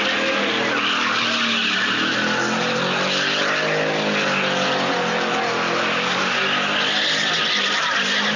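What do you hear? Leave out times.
SUV doing donuts: the engine is held at high revs, its pitch wavering up and down as the throttle is worked, and the spinning rear tires screech continuously.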